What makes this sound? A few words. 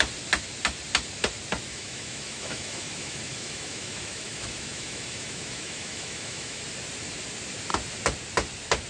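tool strikes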